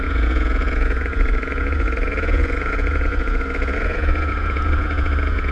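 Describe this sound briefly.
Kawasaki KDX200 two-stroke single-cylinder dirt bike engine running under way.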